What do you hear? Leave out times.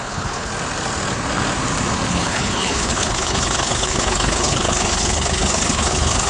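Volkswagen Polo hatchback driving up a dirt track toward the microphone.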